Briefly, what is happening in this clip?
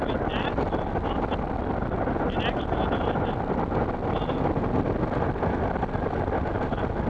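Dual-sport motorcycle engine running on the move along a gravel road, with wind rushing over the helmet microphone. The engine pitch rises and falls slowly with speed, with scattered small ticks.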